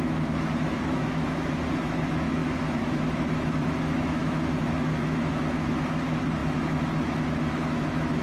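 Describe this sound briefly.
Steady machine hum: a low two-note drone over an even hiss, unchanging.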